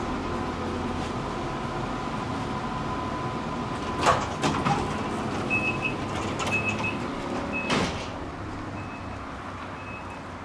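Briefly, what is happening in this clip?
Interior of a Solaris Tramino low-floor tram running with a steady motor whine and rolling noise.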